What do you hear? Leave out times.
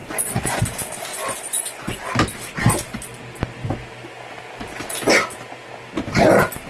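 A dog vocalizing playfully in short yips, whines and barks, in scattered bursts.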